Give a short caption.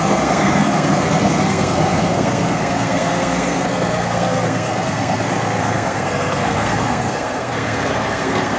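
Semi tractor's diesel engine running as the truck drives across a gravel lot.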